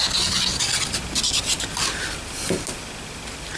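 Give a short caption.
Sheets of paper and cardstock sliding and rubbing against each other as they are picked up and lined up, in irregular short scraping rustles.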